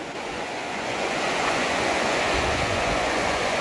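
A river rushing steadily, the sound of running water growing louder about a second in. A brief low rumble comes in about two and a half seconds in.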